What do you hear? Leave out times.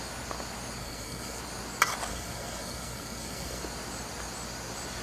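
Steady high-pitched chirring of crickets and other insects, with a few light clicks scattered through it.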